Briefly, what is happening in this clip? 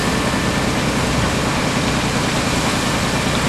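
DAF XF truck engine running steadily while the tipper semi-trailer's body is raised hydraulically.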